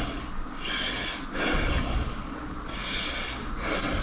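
A man breathing heavily through his nose close to the microphone, a hissing breath about every second and a half, with a few faint taps near the end.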